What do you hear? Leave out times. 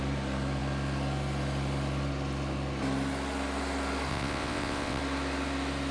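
Diesel engines of tree-work machinery running, heard in several short clips joined by cuts: a grapple excavator feeding branches into a wood chipper, and a telehandler handling logs. The engine pitch rises and falls briefly in one clip.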